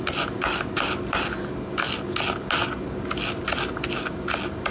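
Kitchen knife dicing a red onion on a plastic cutting board: the blade taps the board in sharp, irregular knocks, about two to three a second.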